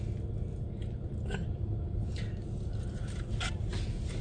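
Plastic forks scraping and clicking in cardboard takeout boxes of poutine, with chewing. A few sharp scrapes stand out about one, two and three seconds in, over a steady low hum.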